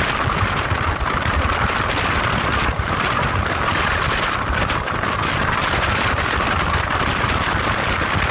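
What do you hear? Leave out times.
Motorcycle engine running with a steady rushing noise over it, unchanging throughout.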